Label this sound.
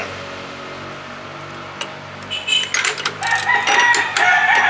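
rooster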